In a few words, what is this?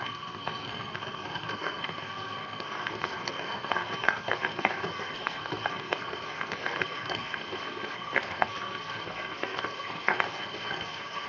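moka pot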